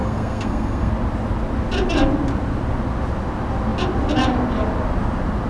Risiera di San Sabba, Trieste, Italy - front door to the prison cells - squeaks ...